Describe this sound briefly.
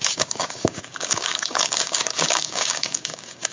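Foil wrapper of a Topps trading-card pack being torn open and crinkled by hand.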